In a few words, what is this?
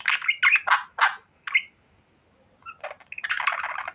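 budgerigar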